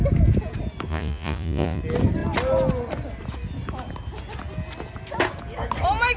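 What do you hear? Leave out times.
Children's voices calling out and squealing, mixed with many short sharp pops of tennis balls bouncing and being struck by rackets.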